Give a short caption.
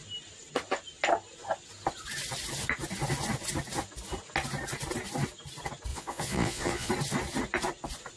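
Stone pestle grinding and knocking herbs and salt in a stone mortar.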